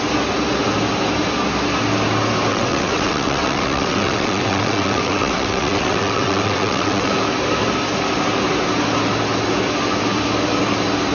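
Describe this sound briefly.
Steady drone of a running cast stretch-film production line: machine noise with a few constant hum tones, unbroken throughout.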